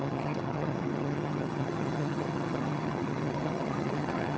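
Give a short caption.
Steady mechanical rumble with a constant low hum, even and unbroken throughout.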